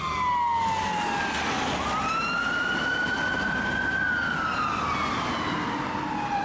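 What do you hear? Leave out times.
Scania P280 fire engine's diesel engine running as it pulls out.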